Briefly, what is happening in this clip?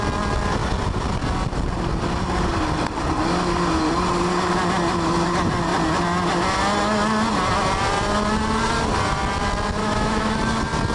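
TM KZ10B 125 cc two-stroke shifter kart engine at racing speed, heard over road and wind noise.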